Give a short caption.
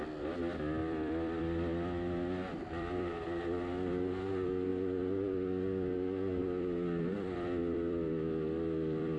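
Kawasaki KMX 125 two-stroke engine, running on a Yamaha RS 100 CDI fitted in place of the stock unit, revving up and down as the bike is ridden along a trail.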